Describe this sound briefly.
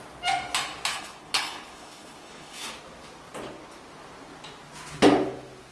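Clicks and knocks in a small room.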